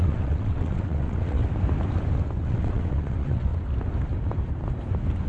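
Steady wind rumble buffeting the microphone at sea, with faint ticks and rustles from a fishing net being hauled in by hand.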